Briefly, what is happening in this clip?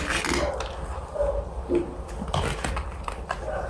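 Cat chewing dry kibble: faint, irregular crisp crunches.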